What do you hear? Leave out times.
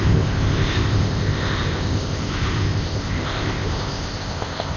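Street traffic: engines and tyres of passing cars and minibuses, a steady low rumble.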